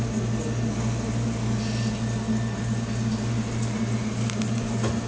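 Steady low machine hum, with a couple of faint ticks near the end.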